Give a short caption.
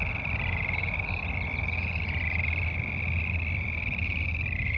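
Frogs calling.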